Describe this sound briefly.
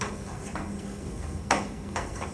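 Chalk tapping on a blackboard while writing: an irregular series of sharp taps, a dozen or so.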